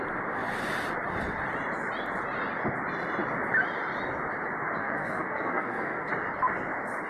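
Shortwave receiver static from an RTL-SDR clone dongle in upper-sideband mode, tuned across the 40-metre amateur band: a steady hiss cut off above the sideband's audio width, with a couple of brief faint whistles as it passes signals.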